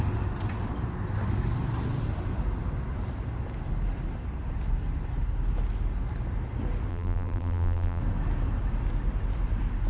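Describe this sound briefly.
Street traffic.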